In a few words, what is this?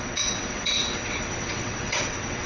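torch fittings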